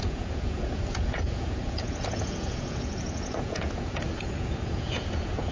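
Light clicks and taps of small 3D-printed plastic cable clips being handled and pressed over cables into metal L-track rail, about half a dozen scattered through, over a steady low rumble.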